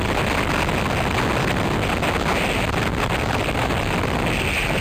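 Gusty pre-hurricane wind buffeting the nest camera's microphone: a steady low rumble with a hiss over it.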